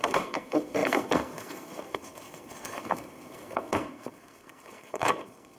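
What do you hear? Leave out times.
Plastic filler panels on a 2005 Chrysler 300's front end being worked loose and pulled out by hand: a run of small plastic clicks and knocks.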